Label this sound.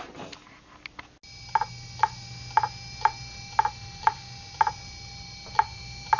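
hard drive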